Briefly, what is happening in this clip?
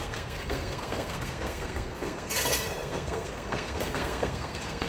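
A very heavy train's cars rolling past on century-old track, making a steady rumble with clickety-clack over the rail joints.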